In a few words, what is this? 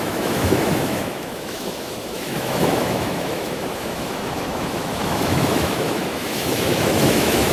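ocean waves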